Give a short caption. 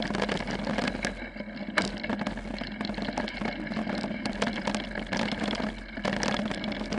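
Steady rushing and rattling noise on a bike-mounted action camera riding a dirt four-cross track.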